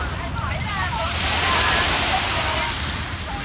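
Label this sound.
wind and surf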